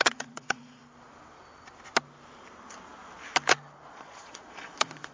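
Sharp knocks and clicks against an aluminum jon boat in short clusters, the loudest burst in the first second, with another about 2 s in, a pair near 3.5 s and one near 5 s. Several are followed by a brief low hum.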